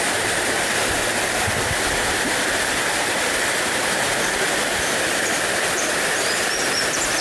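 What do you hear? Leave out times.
Steady rushing of a shallow river flowing over rocks.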